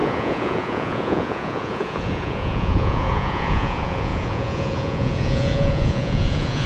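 Jet engines of a twin rear-engine airliner at low thrust on the runway: a steady rumble with a faint whine. Near the end a high whine starts rising as the engines begin to spool up for takeoff.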